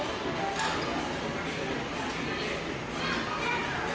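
Background chatter of many diners in a large restaurant dining room, no single voice standing out, with a couple of brief clicks about a second in and after three seconds.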